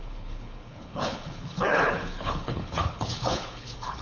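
Boston terrier's paws and claws clattering and scrabbling on a hardwood floor as it runs: a run of short strikes about half a second apart, with one louder, longer scrape near the middle.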